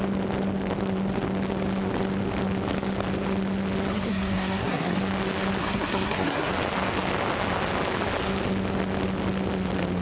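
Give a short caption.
DJI Phantom 2 quadcopter's motors and propellers buzzing steadily in flight, heard from the camera riding on the drone, with wind rushing over the microphone.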